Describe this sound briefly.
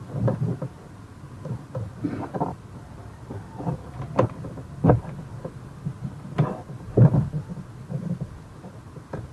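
Irregular knocks, clicks and scrapes of handling as an amplifier board and its back panel are fitted into a speaker cabinet and pressed into place.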